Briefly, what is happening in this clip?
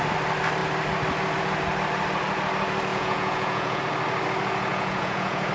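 An engine idling steadily, with a constant low hum.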